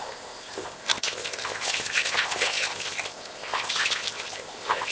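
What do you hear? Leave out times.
Shovel scooping wet mud in a shallow stream, with water sloshing and splashing in irregular bursts around the digging.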